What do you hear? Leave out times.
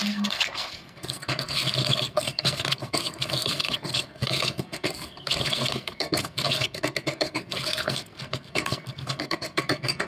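Momo filling of minced pork and chopped onion being mixed in a steel pot.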